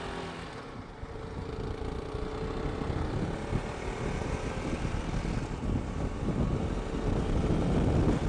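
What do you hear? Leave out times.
Motorcycle engine running as the bike rides a dirt road.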